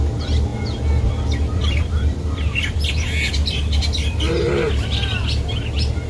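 Small birds chirping and twittering: many short, quick high calls, busiest in the middle of the stretch, over a steady low rumble.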